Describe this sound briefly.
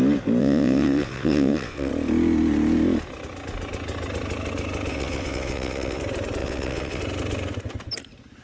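Enduro motorcycle engine revving hard, its pitch rising and falling under throttle.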